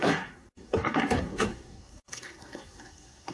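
Plastic clip-lock food storage containers knocked down onto a stone countertop and handled, their lids clicking: a few sharp knocks at the start, then a quick run of clicks about half a second in.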